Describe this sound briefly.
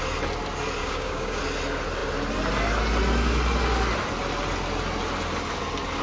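Side-loader garbage truck's diesel engine running while its hydraulic arm lifts and empties a wheelie bin.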